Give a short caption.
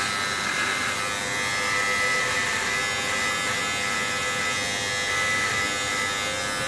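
Electric hair clippers running with a steady buzz, cutting through a beard.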